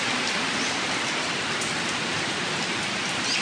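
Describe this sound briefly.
Steady summer monsoon rain falling on stone paving and leafy trees, an even hiss with a few sharper single drops ticking now and then.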